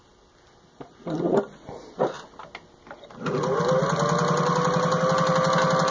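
A couple of sharp knocks, then a 1938 Singer 201-2 sewing machine, driven by its 1950s replacement motor, starts up about three seconds in. It rises in pitch as it comes up to speed, then stitches through three layers of soft leather at a steady fast rhythm for about three seconds and stops abruptly.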